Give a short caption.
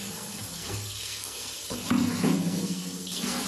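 Water pouring and splashing out of a plastic bucket as it is tipped and rinsed over a tiled floor, with a few sharper knocks and splashes of the bucket being handled.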